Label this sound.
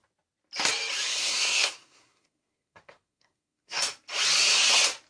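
power drill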